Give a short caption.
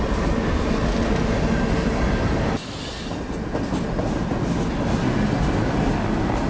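Freight train of covered hopper cars rolling past at close range: a loud, steady rush of steel wheels on rail.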